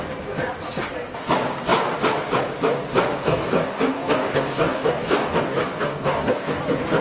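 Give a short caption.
Narrow-gauge steam train on the move.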